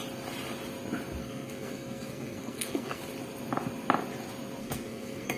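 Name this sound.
chewing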